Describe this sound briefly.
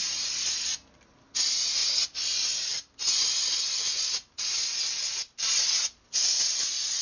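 Aerosol can of brake cleaner spraying in about ten long hissing bursts with brief gaps between them, washing down drum brake shoes and the backing plate.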